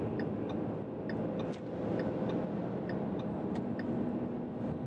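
2015 Ford Mustang EcoBoost's 2.3-litre turbocharged four-cylinder engine running steadily under light throttle, heard from inside the cabin along with tyre and road noise as the car gathers speed onto the highway. A faint light ticking repeats about twice a second.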